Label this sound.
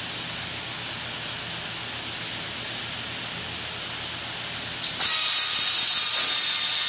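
power tool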